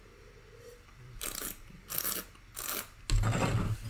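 Red wine being tasted: three short, hissy slurps as air is drawn through the wine in the mouth, then a louder low rumble near the end.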